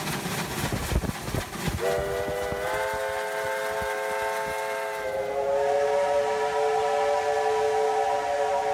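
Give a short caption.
Steam locomotive working steam with hiss and exhaust beats.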